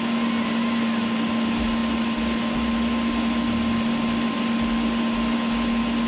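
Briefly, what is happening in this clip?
A forge blower fan switches on and runs steadily, forcing air into the charcoal fire with a loud, even hum.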